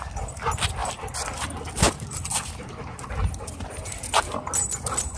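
Dogs playing at close range: short, irregular dog sounds mixed with quick scuffling noises.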